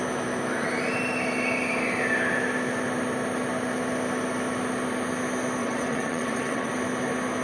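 Takisawa TC-203J CNC lathe running with a steady machine hum. A higher whine rises about half a second in, holds, then drops back around two and a half seconds in.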